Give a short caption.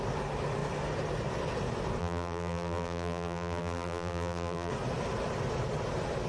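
Audi A5 engine pulling steadily at about 3,100–3,700 rpm under throttle, heard inside the cabin with road and wind noise at 65–75 mph.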